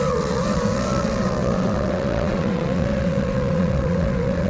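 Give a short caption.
Five-inch FPV quadcopter's brushless motors and propellers whining, the pitch wavering with the throttle.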